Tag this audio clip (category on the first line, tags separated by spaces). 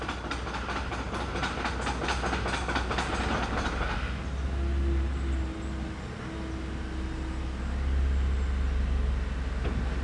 Soundscapes > Urban
machinery beeps vehicles field recording ambience wind construction